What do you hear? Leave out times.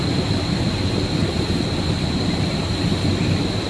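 Steady insect chorus: a constant high-pitched drone that does not change, over a low background rumble.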